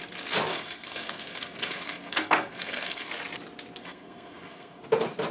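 Plastic meal-kit bags and packets rustling and crinkling as ingredients are unpacked, dying down after about four seconds, then one loud knock near the end.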